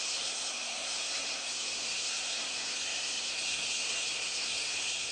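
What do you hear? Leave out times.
Bridge saw's water-cooled circular cutting disc running steadily through a stone slab: a continuous high grinding hiss of the cut over a steady motor hum.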